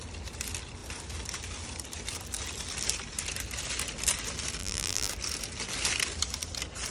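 Rustling and crinkling of a grape cluster with shrivelled, raisined berries being handled among vine leaves and netting, with many small crackles, over a steady low rumble.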